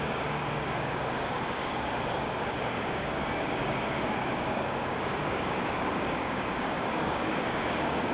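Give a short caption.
Twin-engine Airbus A320-family jet airliner landing.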